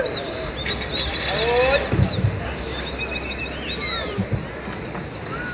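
Birds calling in many short, repeated chirps and sliding whistles, with a couple of low thuds.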